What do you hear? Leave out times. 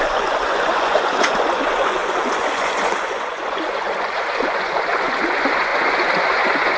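Low, shallow creek running over a rocky riffle.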